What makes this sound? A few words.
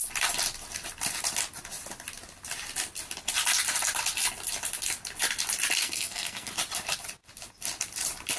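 plastic wrapper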